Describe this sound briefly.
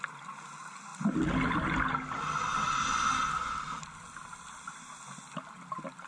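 Scuba diver breathing through a regulator underwater.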